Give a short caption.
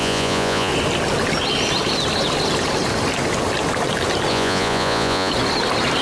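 Steady rushing water, with short high chirps recurring over it throughout.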